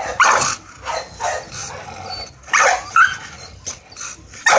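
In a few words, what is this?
dog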